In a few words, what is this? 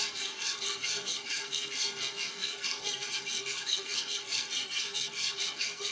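whisk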